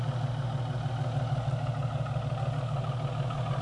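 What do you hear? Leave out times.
1981 VAM Gremlin X's 258 (4.2 L) inline six idling steadily, heard through headers and true dual 2-inch straight pipes with Magnaflow catalytic converters.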